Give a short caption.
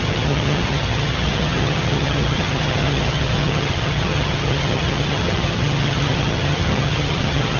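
Large waterfall plunging into a pool: a steady, unbroken rush of falling water, heaviest in the deep low end.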